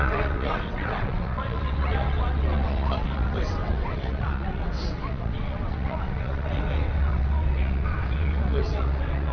Taipei, Taiwan - Protest
Protest, Sony PCM D50 + Soundman OKM II
中正區 (Zhongzheng), 台北市 (Taipei City), 中華民國, 29 September 2013